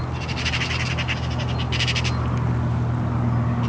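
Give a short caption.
Eurasian magpies chattering: three bursts of a fast, dry rattle.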